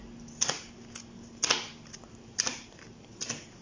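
Neapolitan playing cards being dealt one at a time from the deck onto the table: four crisp card snaps about a second apart.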